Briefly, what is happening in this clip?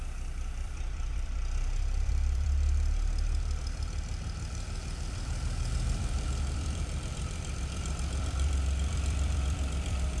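Small diesel locomotive's engine running with a low rumble that swells and eases as it comes by pulling a tank car.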